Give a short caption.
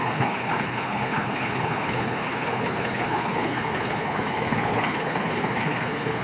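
Tractor-mounted maize harvester at work: the tractor's diesel engine running steadily under load, mixed with the machinery of the harvester cutting the maize stalks, stripping off the cobs and crushing the rest.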